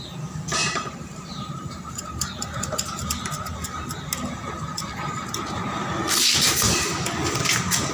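Screwdriver turning screws out of the metal casing of an amplifier chassis: faint scattered clicks and ticks, then a louder scrape about six seconds in, followed by a few sharper clicks.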